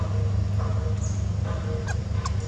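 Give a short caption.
Scattered short, high chirps and a few quick falling squeaks from small animals, over a steady low hum.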